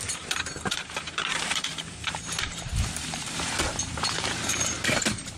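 Ice axe picks and crampon points striking hard ice in an irregular run of sharp knocks, with metal climbing hardware clinking between the strikes.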